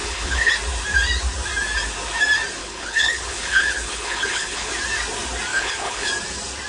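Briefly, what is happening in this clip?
Toy Pomeranian puppies giving many short, high squealing yips and whines over a steady hiss.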